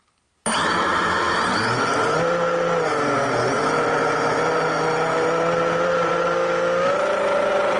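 Drone's electric motors and propellers whining, heard close from its onboard camera. The whine starts suddenly about half a second in as it lifts off, wavers and dips in pitch, then steps up higher about six and a half seconds in as it climbs.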